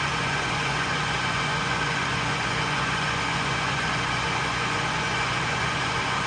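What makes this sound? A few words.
metal lathe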